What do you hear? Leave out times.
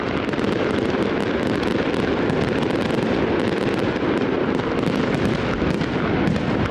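Fireworks going off in a dense, continuous barrage of bangs and rapid crackling.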